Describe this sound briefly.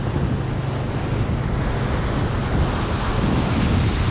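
Shetland Sheltie motorboat running at speed under its outboard motor: a steady low engine drone under heavy wind buffeting on the microphone and the rush of water off the hull and wake.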